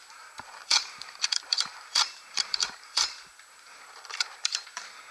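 Paintball markers firing: a string of sharp pops, the three loudest about a second apart, then a few fainter pops near the end.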